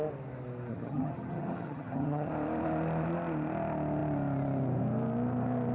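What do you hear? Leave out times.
Racing cars' engines on a sand track, revving up and down as the cars are driven hard through the bends.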